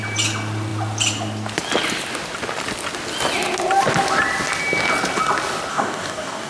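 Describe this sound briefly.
Elk cow mews.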